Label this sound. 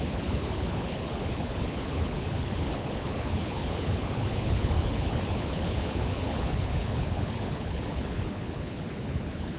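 weir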